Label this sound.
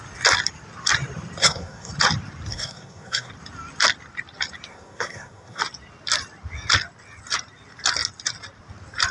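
footsteps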